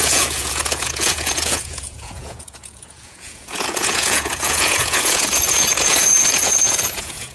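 Plastic packaging crinkling as a hardware bag is cut and pulled open, with the metal bolts, nuts and springs inside clinking together. There is a brief lull about two and a half seconds in.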